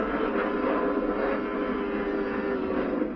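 Sport motorcycle engine at high revs at full speed in top gear, heard from onboard track footage played through a TV speaker. The steady engine note over wind noise eases slightly lower in pitch in the second half.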